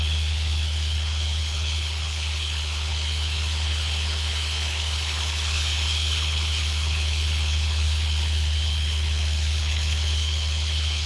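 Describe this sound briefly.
Electric polisher with a foam pad running steadily, buffing polishing compound on a sealed concrete countertop: a low hum with a steady higher whine, rising and falling slightly in level.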